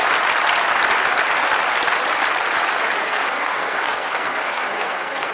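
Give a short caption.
A large audience applauding.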